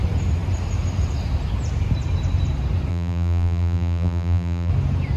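Outdoor ambience: a steady low rumble with faint, high bird chirps and short whistles, mostly in the first half and once more near the end.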